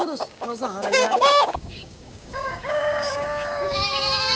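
Rooster crowing: one long call, about two and a half seconds, starting midway and slowly falling in pitch.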